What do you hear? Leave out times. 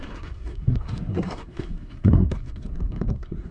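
Water lapping and splashing around a small fishing boat, with irregular knocks and handling noises on the boat.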